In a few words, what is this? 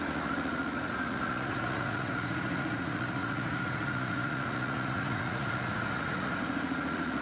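motorcycle engine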